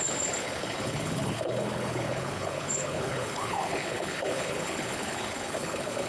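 Road traffic: vehicle engines running close by, with a couple of sharp clicks about one and four seconds in.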